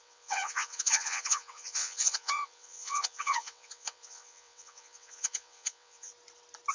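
Small plastic spoon stirring and scraping a candy-powder and water mix in a plastic Popin' Cookin' tray, in a few bursts of squeaking scrapes with light clicks, the last one about six and a half seconds in.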